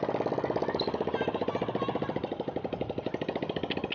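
A vehicle's engine running with a fast, even beat, slowly growing a little fainter.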